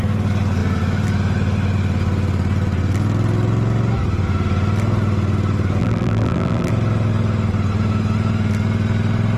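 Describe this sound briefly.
Can-Am Renegade 1000R ATV's V-twin engine running steadily while riding down a trail, with scattered clicks and rattles.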